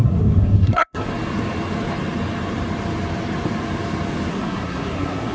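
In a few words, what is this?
background noise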